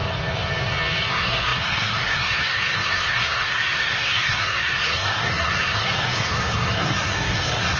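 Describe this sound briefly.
Airbus A320's IAE V2500 turbofan engines at takeoff thrust during the takeoff roll.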